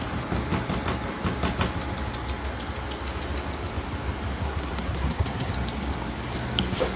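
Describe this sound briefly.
Gloved fingertips dabbing into wet oil paint on a ceramic tile to press in fingerprint texture.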